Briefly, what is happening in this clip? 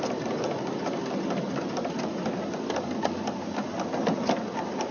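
Krauss 5-inch gauge miniature steam locomotive running along the track, with a rapid, even clatter of its wheels and motion on the rails, heard from the driver's seat.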